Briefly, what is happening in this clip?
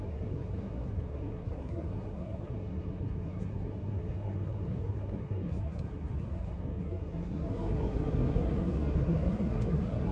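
Steady driving noise from inside a moving road vehicle: engine hum over tyre and road rumble.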